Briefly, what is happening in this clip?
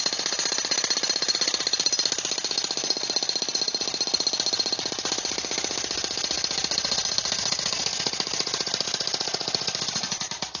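Electric jackhammer breaking rock, hammering at a rapid, steady rate.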